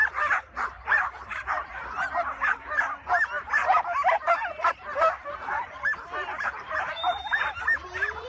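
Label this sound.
dog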